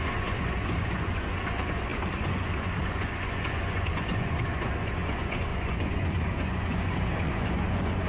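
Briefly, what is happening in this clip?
Miniature park ride train running along its narrow-gauge track, heard from on board: the locomotive's engine drones steadily under the rattle and clicks of the wheels on the rails.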